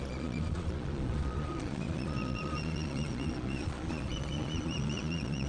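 A bird calling in a fast series of short, arched, high chirps, about four a second, starting about one and a half seconds in, over a steady low rumble. Three short level whistled notes come before the chirps.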